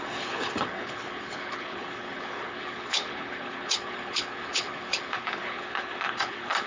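A run of about a dozen sharp, irregular clicks starting about three seconds in, as the tuner of a Philco Predicta television is worked by hand, over a steady hiss.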